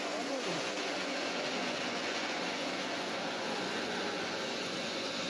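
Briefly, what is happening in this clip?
Steady machinery noise in a steel-fabrication workshop.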